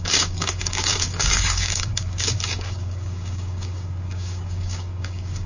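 A foil trading-card pack crinkling and tearing open in gloved hands, then a stack of cards being slid and flicked through, with quieter light ticks over the last few seconds. A steady low hum runs underneath.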